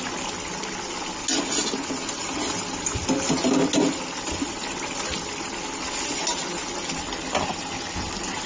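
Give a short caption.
Spatula stirring fish pieces in a kadai of boiling curry, with a steady low hiss of the simmering liquid and a few sharp clinks against the pan.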